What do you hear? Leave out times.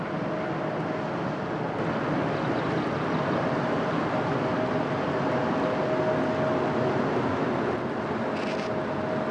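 Inland motor cargo ship passing close by: a steady diesel engine drone over rushing water, with a thin steady hum that comes and goes.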